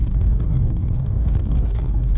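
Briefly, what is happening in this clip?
Steady low rumble of a car driving, engine and road noise picked up by a dashboard camera.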